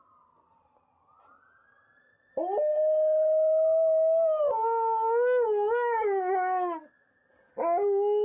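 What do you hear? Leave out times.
Alaskan Malamute howling.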